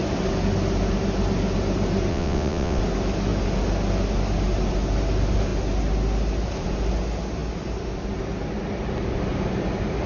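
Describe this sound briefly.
Cabin noise inside a moving Gillig trolley-replica hybrid bus: a steady drivetrain hum over low road rumble.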